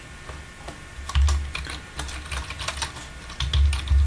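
Typing on a computer keyboard: scattered, irregular keystroke clicks, with a couple of dull low thumps, one about a third of the way in and one near the end.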